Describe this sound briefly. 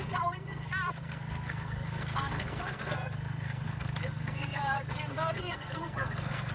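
A woman talking over the steady low drone of a moving tuk-tuk.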